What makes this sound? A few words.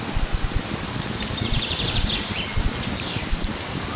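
bird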